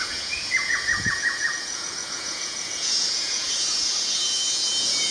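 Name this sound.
insects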